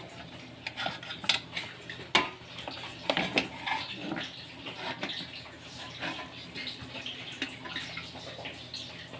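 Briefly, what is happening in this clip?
Stainless-steel body and pan of a Tatung electric pot being handled: irregular metallic clanks, knocks and scrapes as it is lifted apart and tilted to reach the wiring.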